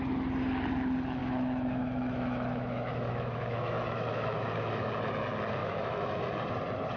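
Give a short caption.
Eurocopter AS532UL Cougar (Super Puma) military helicopter in flight: the steady sound of its twin turboshaft engines and rotors.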